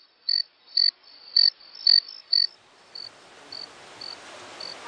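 Night-time chirping of a small animal: a short, high chirp repeating evenly about twice a second, loud at first and fainter from about three seconds in, over a faint hiss.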